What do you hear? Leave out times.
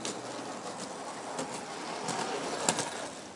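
Hornby O gauge Type 50 clockwork locomotive running round the track.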